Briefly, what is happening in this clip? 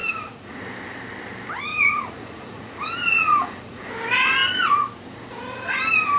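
Four-week-old Bengal kitten meowing repeatedly.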